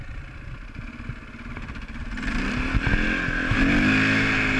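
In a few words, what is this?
motorcycle engine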